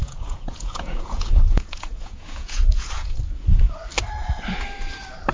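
Red hollow bricks being set by hand into wet mud mortar: irregular clicks and knocks of brick on brick, scraping and dull thumps as the bricks are pressed down. A chicken calls briefly in the background about four seconds in.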